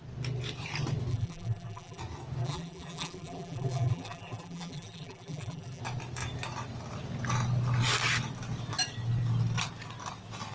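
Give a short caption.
Metal spoon stirring chopped vegetables and egg in a glass bowl, with repeated clinks and scrapes against the glass.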